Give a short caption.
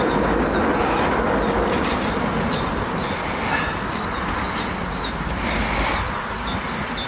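A river carrying drift ice and slush flows with a steady, even hiss. A run of short high-pitched chirps goes on over it throughout.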